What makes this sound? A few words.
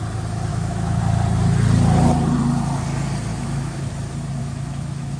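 vehicle engine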